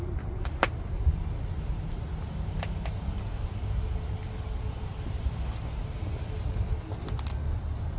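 Kioti compact tractor's diesel engine idling with a steady low rumble, with a few sharp clicks over it, several in quick succession about seven seconds in.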